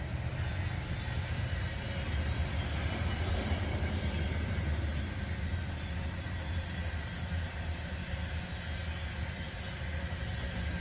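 Freight train of covered hopper cars rolling past: a steady rumble of steel wheels on rail, with no locomotive engine prominent.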